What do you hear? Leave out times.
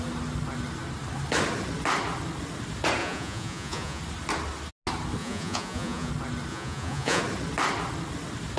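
Baseballs popping into catchers' leather mitts in a bullpen.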